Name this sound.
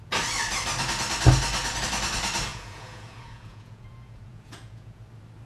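car engine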